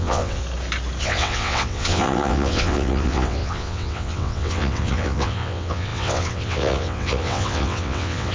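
Wet, freshly washed grapes tumbling and being spread in a shallow metal tray, water trickling and dripping off them, with many light clicks of fruit against the metal. The loudest moments come at the start and again about two seconds in.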